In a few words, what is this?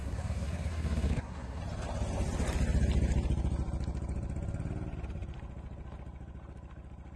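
motorcycle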